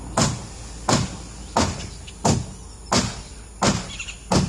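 A hammer driving a nail into a wooden corral post or board: eight steady, sharp blows, about one every 0.7 seconds.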